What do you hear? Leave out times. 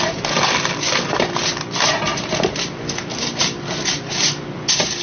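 Aluminium foil crinkling as it is pressed and folded into a square metal baking pan, in rapid, irregular crackles.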